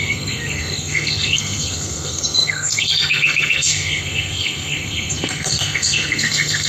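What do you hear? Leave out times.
Wild songbirds singing and calling, a busy run of short chirps and trills coming and going.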